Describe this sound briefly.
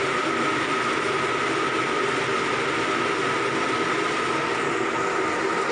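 Heavy machinery running steadily: a loud, continuous drone with a steady whine on top.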